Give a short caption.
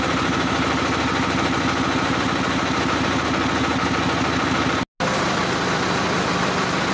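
Fire engine's motor idling steadily, heard in several short stretches joined by abrupt cuts.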